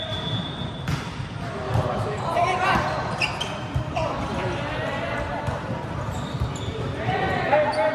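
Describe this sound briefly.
Indoor volleyball rally: the ball thuds off players' forearms and hands while players shout calls, echoing in a large hall.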